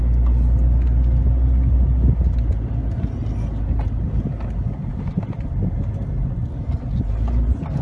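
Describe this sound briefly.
Engine and cab rumble heard from inside a 4x4 crawling over a rough dirt trail, with scattered knocks and rattles from the bumps.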